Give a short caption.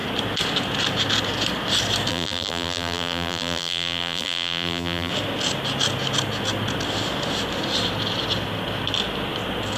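Scissors snipping through a sheet of green craft paper, cutting out grass blades: irregular runs of short crisp cuts with pauses between them.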